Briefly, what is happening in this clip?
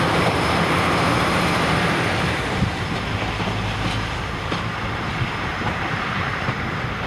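SA109-001 diesel multiple unit pulling away.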